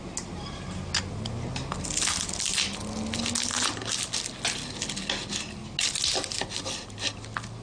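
Knife and fork scraping and clicking against a plate as food is cut, in two bouts of quick scrapes: one about one and a half to three and a half seconds in, the other about five and a half seconds in.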